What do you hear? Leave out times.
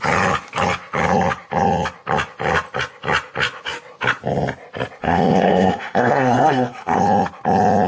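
Dog snarling and growling aggressively in quick rhythmic pulses.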